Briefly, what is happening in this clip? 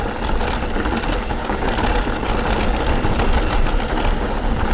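Mountain bike riding down a rough, rocky trail: tyres rumbling over stones and the bike rattling and clattering throughout.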